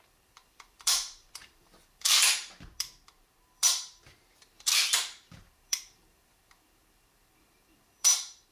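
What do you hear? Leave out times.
A 1911 pistol's ambidextrous thumb safety and other controls clicking as the gun is gripped and worked: about a dozen sharp metallic clicks at irregular intervals, some in close pairs. The safety is being pushed on by the pressure of the hand in a high grip.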